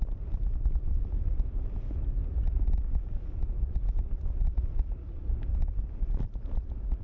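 Strong wind buffeting the microphone: a loud, gusting low rumble, with a brief click about six and a half seconds in.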